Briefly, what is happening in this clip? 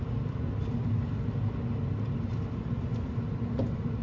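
A steady low hum runs throughout.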